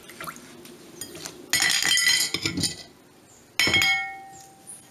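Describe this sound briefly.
A white ceramic bowl set down inside a stainless steel pot, clinking and ringing against the pot and the upturned saucer beneath it several times.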